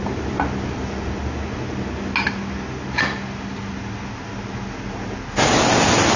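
Pressure cooker on a gas stove: a few light metal clinks, then a loud, steady hiss of steam venting from the cooker that starts suddenly near the end, a sign the cooker has come up to pressure.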